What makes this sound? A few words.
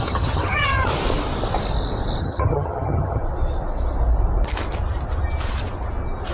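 cat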